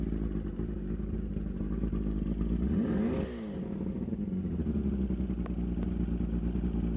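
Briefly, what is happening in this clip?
Old Mercury 80 hp inline-four two-stroke outboard running.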